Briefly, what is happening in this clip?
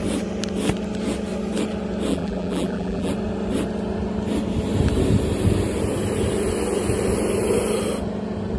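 Steady hum of an idling engine.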